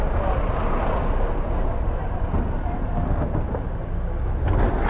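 City road traffic heard from a moving vehicle: a steady low engine and road rumble, with a short hiss near the end.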